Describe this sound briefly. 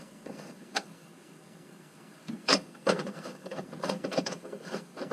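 Hands working a plastic fender-well liner and its small fasteners: clicking, light clinking and plastic rubbing, in stretches.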